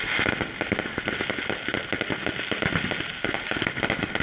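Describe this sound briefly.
Consumer fireworks crackling and popping: many rapid small bangs and crackles overlapping without a break.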